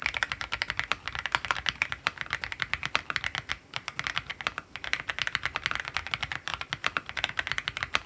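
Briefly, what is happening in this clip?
AULA F87Pro mechanical keyboard with Graywood V4 switches being typed on fast and continuously: a dense stream of keystroke clacks, briefly pausing a couple of times. The switches give a soft, rounded 'pogak-pogak' clack.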